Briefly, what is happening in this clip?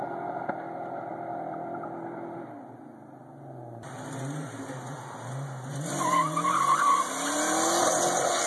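A Fox-body Ford Mustang doing a burnout: the engine revs up and down over and over while the rear tyres squeal and scrub.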